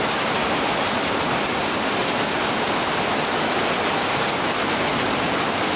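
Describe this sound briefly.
Heavy downpour with the rushing water of a flash flood torrent: a dense, steady hiss.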